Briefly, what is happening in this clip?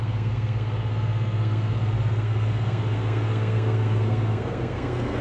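Komatsu GD655 motor grader's diesel engine running steadily under working load.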